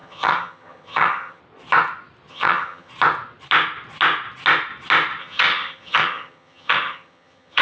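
Knife cutting ripe nendran banana into slices on a wooden cutting board: about fourteen strokes, each a sharp tap of the blade on the board, coming a little faster in the middle and slowing near the end.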